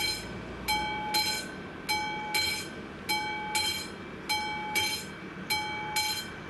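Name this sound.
crossing bell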